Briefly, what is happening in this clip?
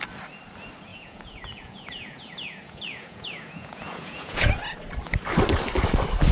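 A bird sings a run of about ten short falling notes.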